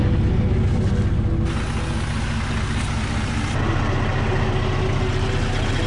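Four-wheel-drive's engine idling close by with a fast, even pulsing.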